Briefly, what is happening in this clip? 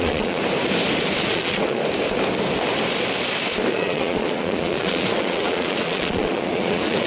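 Many fireworks and firecrackers going off at once, a dense, unbroken stream of bangs and crackling pops with no pause.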